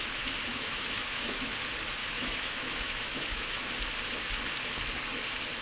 Sound effects > Objects / House appliances
Diced potatoes being shallow fried in oil which doesn't sound too aggresive